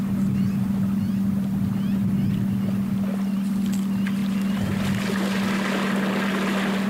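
Kodiak brown bear lunging into a shallow creek, splashing water for a couple of seconds starting about five seconds in. A steady low hum runs underneath, with a few faint high chirps in the first half.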